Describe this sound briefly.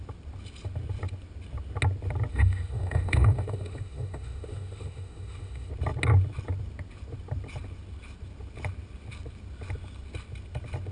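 Low rumbling handling noise and wind on a body-worn action camera's microphone as a paintball player moves through rocks and brush, with scattered knocks and rustles.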